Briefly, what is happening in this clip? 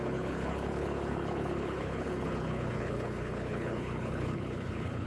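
Motorcycle engine running while riding along, its note rising and falling with the throttle.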